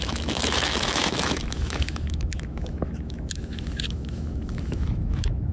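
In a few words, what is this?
plastic bag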